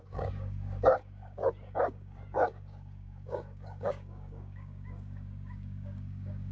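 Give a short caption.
A large shepherd dog barking.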